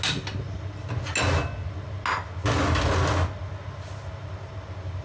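Cookware being handled at the stove, a wok and its utensils: a few sharp knocks and clatters, and a short scraping rush about three seconds in, over a low steady hum.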